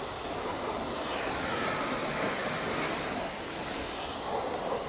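Strong jet of water from a brass hose nozzle spraying onto a motorcycle and the wet concrete around it: a steady hiss and splatter.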